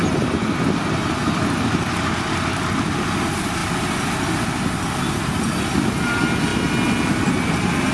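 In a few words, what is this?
dog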